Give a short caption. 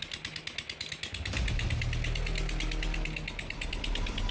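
Stationary diesel engine running a tube-well pump, chugging in a rapid, even beat.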